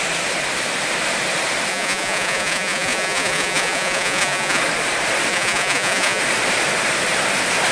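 Heavy rain pouring down in a steady, dense hiss, falling on a corrugated metal roof and running off its edge onto the yard.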